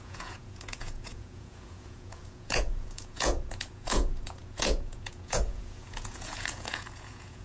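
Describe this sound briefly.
Hands kneading and stretching sticky clear slime mixed with glitter and crushed eyeshadow, giving irregular sharp sticky pops and crackles.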